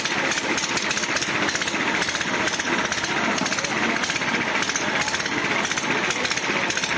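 An engine running nearby with a steady, rapid clatter that does not change.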